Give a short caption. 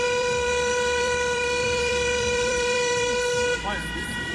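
Several car horns held in long continuous blasts, the celebratory honking of a wedding convoy.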